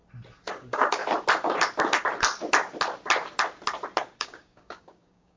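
Audience applauding at the end of a talk: hand-clapping starts about half a second in, runs for about four seconds and thins to a few last claps near the end.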